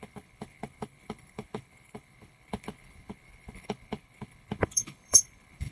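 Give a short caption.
Paintbrush dabbing oil paint onto stretched canvas.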